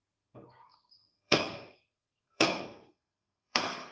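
A coconut struck hard three times, about a second apart, against a hard surface to crack it open as a puja offering, after a lighter knock near the start.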